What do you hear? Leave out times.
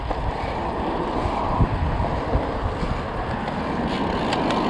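Steady wind rushing over the microphone of a camera riding along on a road bike in motion.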